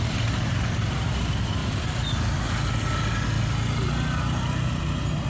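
Small motorbike and scooter engines running at low speed close by, a steady hum, with the chatter of a market crowd behind.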